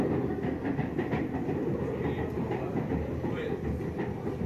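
Running noise heard inside a Hyundai Rotem electric multiple unit moving along the track: a steady low rumble of wheels on rail, with one sharp click near the end.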